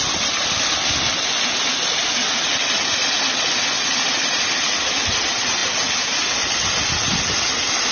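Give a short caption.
Small waterfall splashing down a rock face close by: a steady rush of falling water.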